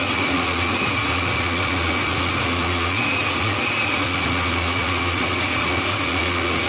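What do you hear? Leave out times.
Electric countertop jug blender grinding a thick milk mixture.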